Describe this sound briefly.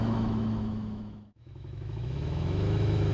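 Honda CB750 Four's air-cooled inline-four engine running through its exhaust. It idles with throttle blips that rise and fall in pitch.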